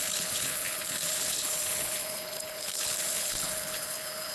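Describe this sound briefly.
Shark Navigator vacuum running with a steady motor whine while its rug tool sucks up loose rubber bands, seed hulls and bits of debris off a shaggy rug, in repeated surges of crunching and rattling as the debris is drawn up the hose.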